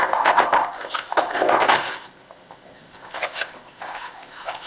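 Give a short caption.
Cardboard jigsaw puzzle pieces rattling and sliding as a small cardboard puzzle box is opened and tipped out onto a table. A few light clicks give way to box rustling.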